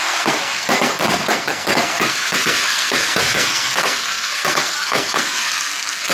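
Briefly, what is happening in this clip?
Aerial fireworks going off in quick succession: many sharp cracks and bangs at irregular spacing over a steady crackling hiss.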